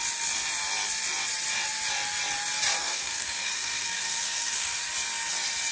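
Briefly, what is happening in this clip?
Facom pneumatic finger belt sander with a 40-grit belt grinding rust off a steel chassis rail: a steady whine over a loud hiss, its pitch sagging a little as it bears on the metal.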